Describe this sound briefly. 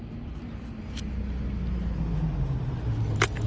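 A motor vehicle driving by on the street.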